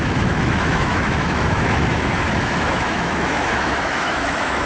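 ICE 3 high-speed electric train passing close at speed, a loud, steady rushing noise.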